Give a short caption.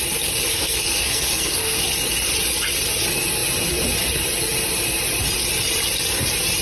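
Kitchen tap running a steady stream of water into a stainless steel sink and down the drain, soapy water being rinsed away.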